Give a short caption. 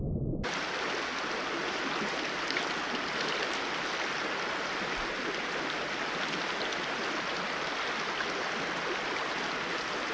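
Steady rush of a small trout stream running over shallow rocky riffles.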